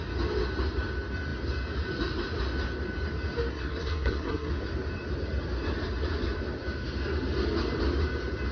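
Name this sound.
freight train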